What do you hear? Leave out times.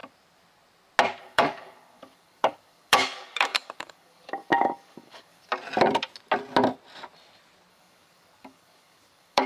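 A heavy knife blade chopping into a green bamboo pole, with sharp woody chops in quick runs of a few strokes and short pauses between.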